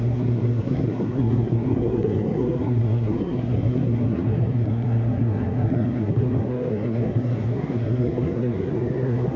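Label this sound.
rumble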